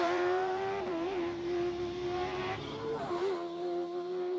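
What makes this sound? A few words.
race car engine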